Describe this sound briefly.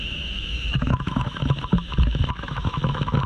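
Waterfall pouring steadily, heard up close as an even rush with a low rumble.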